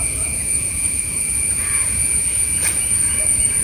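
Insects droning steadily at a high pitch over a low rumble, with faint distant voices.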